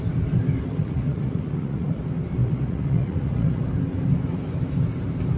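Steady low rumble of a car's engine and tyres, heard from inside the cabin while cruising on a smooth road.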